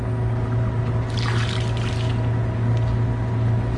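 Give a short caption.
Liquid phosphate remover poured from a bottle into a swimming pool, splashing and trickling into the water in several spells.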